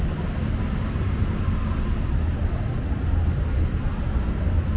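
Steady city traffic noise, a continuous low rumble of passing vehicles.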